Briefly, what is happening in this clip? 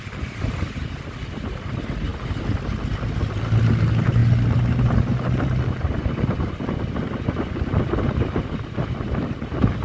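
Engine and road noise of a vehicle driving along a road, heard from its side window, with wind rushing at the microphone.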